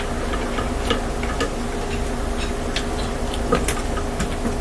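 Irregular light clicks and taps of a knife working on conch meat, trimming away the tough skin, over a faint steady hum.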